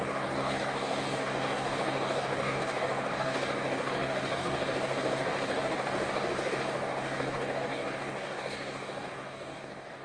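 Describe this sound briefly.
Robinson R44 helicopter hovering close by: a loud, steady rotor and engine din over a constant low hum.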